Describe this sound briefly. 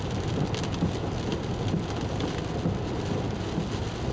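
Heavy rain hitting a moving car's windshield and roof, heard from inside the cabin over steady tyre and engine noise on a wet road.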